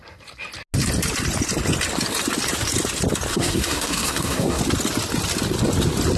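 Wheeled dog cart rolling and rattling steadily over a dirt track as dogs pull it, with two sharper knocks about three seconds in. It starts abruptly about half a second in, after a brief faint stretch.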